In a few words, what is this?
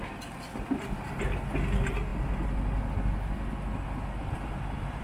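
bulldozer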